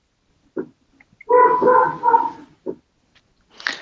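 A brief, high-pitched whine-like vocal sound lasting just over a second, with faint clicks shortly before and after it.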